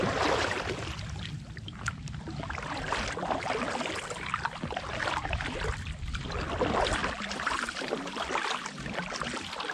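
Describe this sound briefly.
Kayak paddle strokes in lake water: the blades dip and splash over and over, the water sound swelling with each stroke.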